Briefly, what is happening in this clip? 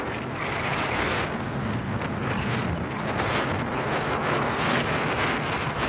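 Steady, heavy wind noise on the microphone, with the rumble of an Inmotion V11 electric unicycle's tyre rolling fast over a gravel trail.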